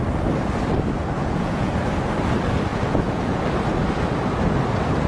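Wind rushing over the open top of a 1957 Buick Roadmaster convertible at road speed, buffeting the microphone in a steady low rumble, with road noise underneath.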